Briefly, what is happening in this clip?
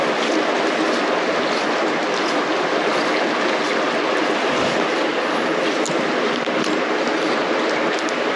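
Creek water running steadily, an even rushing hiss.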